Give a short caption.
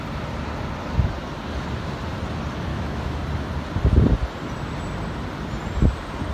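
Steady distant hiss of city traffic and breaking surf, with four low thumps.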